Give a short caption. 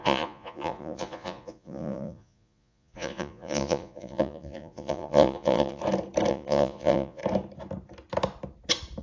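3D-printed plastic parts of a toy race-car kit scraping, creaking and clicking as hands fit them together and turn the large printed plastic screws. The sound comes in several spells with short pauses between.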